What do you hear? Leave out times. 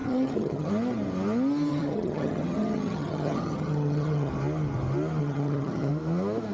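Snowmobile engine revving up and down again and again as the rider works the throttle through deep powder.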